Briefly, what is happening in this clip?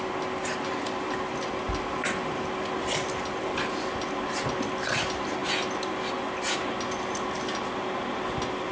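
Two small dogs play-fighting: brief yips and whines among scuffling and clicking sounds.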